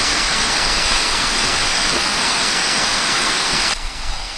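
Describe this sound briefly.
Outdoor night ambience at a grassy campsite: a steady rushing noise, with a faint steady high insect trill running through.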